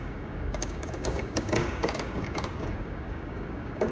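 Key being turned and worked in a Toyota Supra's trunk lock: a run of small, quick clicks and rattles, then a couple of louder clacks near the end. The key is not releasing the latch enough to pop the trunk lid.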